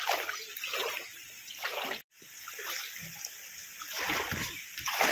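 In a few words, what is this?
wading footsteps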